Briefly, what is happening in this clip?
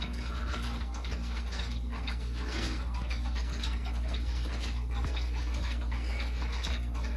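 Several mechanical pendulum wall clocks ticking, their ticks overlapping out of step, over a low steady hum.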